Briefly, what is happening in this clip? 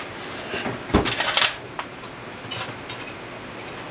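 Handling of a foil-lined baking pan and a metal utensil: scattered clinks and knocks with short crinkles of aluminium foil.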